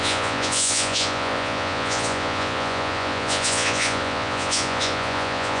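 Boiled eggshells crackling as they are peeled off by hand: a scatter of short, sharp, scratchy crackles over a steady low hum.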